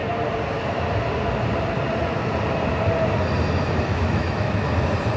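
Coupled E6-series Komachi and E5-series Hayabusa shinkansen pulling slowly into the station, Komachi cars first. A steady rolling noise carries a steady whine, growing slightly louder as the cars pass.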